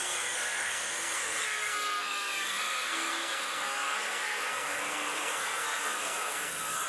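Corded circular saw cutting through a wooden rafter tail, a plumb cut made with the blade upright. It runs steadily and loudly throughout, its motor whine wavering in pitch as the blade works through the wood.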